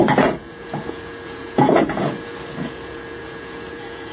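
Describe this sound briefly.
Wooden boards being handled on a workbench: three knocks and clatters as pieces are turned and set down.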